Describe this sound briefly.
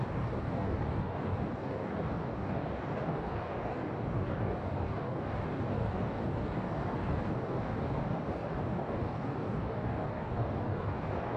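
Steady rush of wind from airflow buffeting the onboard camera's microphone on a Phoenix 1600 RC glider in flight. It is an even hiss without any motor whine.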